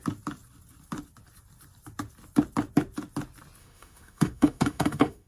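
Runs of quick, light taps and clicks of hard plastic as a small plastic cup of glitter is handled and tapped at the rim of a tumbler, with short quiet gaps between the runs.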